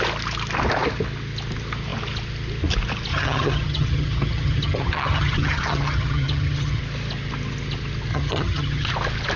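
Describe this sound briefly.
A hooked bass splashing at the water's surface in several irregular bursts as it is reeled to the boat, over a steady low hum from the boat's motor.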